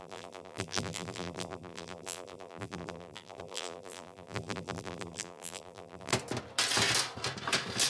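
Irregular light metallic clicks and ticks as a Harley knucklehead's crankshaft is turned by hand with a T-handle socket wrench, checking the cam gear train for drag. A louder clatter about six and a half seconds in.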